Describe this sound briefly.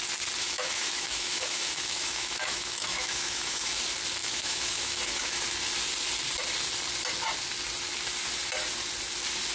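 Vegetables and chicken sizzling in a frying pan as they are stir-fried.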